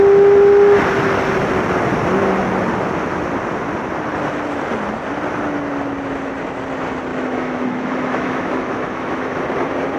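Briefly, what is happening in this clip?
Yamaha sportbike engine heard from onboard at track speed, over wind rush.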